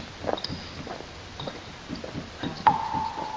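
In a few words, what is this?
licking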